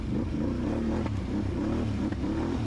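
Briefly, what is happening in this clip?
Honda 200X's engine pulling away up a muddy trail, with clatter from the machine over rough ground.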